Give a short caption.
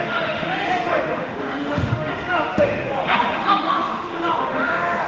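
Footballers shouting and calling to one another across the pitch during play.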